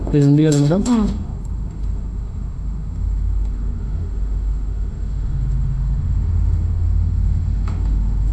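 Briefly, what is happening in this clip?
A few light clinks of steel bowls and utensils being handled, over a steady low hum.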